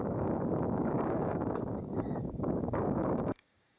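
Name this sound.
wind noise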